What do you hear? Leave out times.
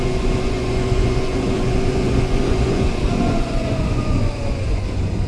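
1997 Yamaha YZF600R's inline-four engine, heard from the rider's seat over a steady rush of wind.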